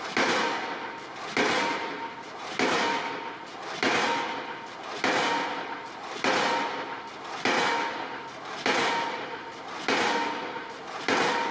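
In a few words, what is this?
pile driver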